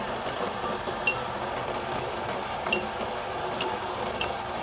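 A metal teaspoon clinking lightly about four times against a glass jar and a ceramic mug as spoonfuls are ladled from jar to mug, over a faint steady room hum.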